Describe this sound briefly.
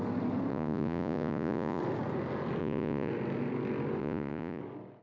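Modified race car's V8 engine running at speed, heard from trackside, its pitch drifting up and down as the car laps.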